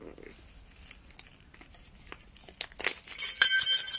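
A small cardboard box being opened, with a few faint clicks. About three seconds in comes a loud scraping, crinkling rush as the folding metal pocket stove is slid out of its packaging.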